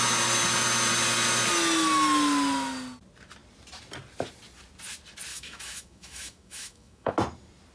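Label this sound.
power tool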